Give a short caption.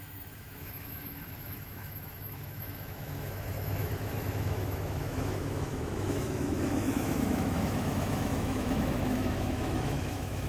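Loaded coal train led by a GE AC44CW diesel-electric locomotive with a 16-cylinder engine.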